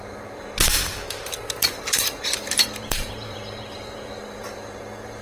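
Karma Airguns SLS .25 calibre pre-charged pneumatic air rifle firing in semi-automatic mode: a sharp shot about half a second in, then a few lighter clicks and another sharp crack a couple of seconds later.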